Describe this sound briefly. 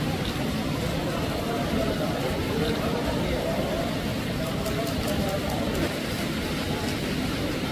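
Steady rush of a small waterfall splashing into a pool, with people's voices talking faintly underneath.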